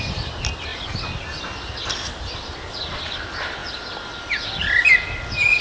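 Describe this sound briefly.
Small songbirds chirping and twittering in three short bursts of quick, high chirps, with quieter background between them.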